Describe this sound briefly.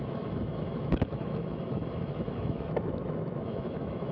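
Steady rushing wind noise on the microphone and tyre-on-road noise from a road bike riding at about 30–40 km/h, with scattered sharp clicks and knocks from the bike and camera mount over the road surface.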